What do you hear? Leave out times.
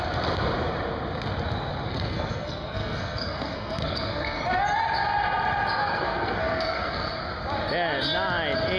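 Basketball being dribbled and bounced on a gym's hardwood floor during a game, with players' indistinct voices and shouts.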